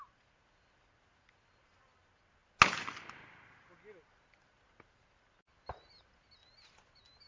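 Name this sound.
shotgun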